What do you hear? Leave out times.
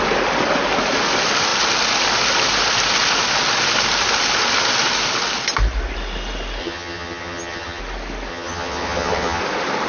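Small forest stream running over rocks, a steady rush of water.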